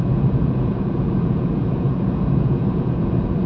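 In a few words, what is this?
car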